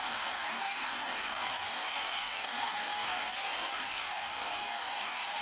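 A V8-powered blender running: the 6.2-litre Corvette V8 spins the blender through a driveshaft as it churns beef on the bone, chillies and a brick. It makes a loud, steady whirring noise, mostly high in pitch.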